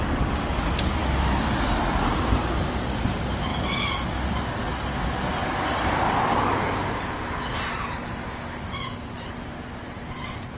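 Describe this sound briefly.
Street traffic: cars passing close by with tyre noise swelling and fading several times, as an articulated low-floor Hakodate city tram of the 9600 series rolls past on street track.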